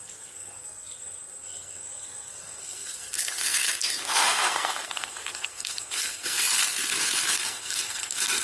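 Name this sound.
dry leaves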